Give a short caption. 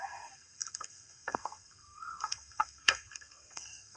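Scattered sharp clicks and light knocks from a long fiberglass hot stick being handled and raised toward a pole-mounted transformer's fuse cutout, with short bird calls and a steady high hiss behind them.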